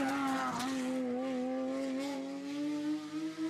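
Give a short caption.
Renault Mégane Trophy's naturally aspirated 3.5-litre Nissan VQ35 V6 racing engine at high revs. Its note rises and falls as the car accelerates and slows through bends, in several passes with abrupt breaks between them.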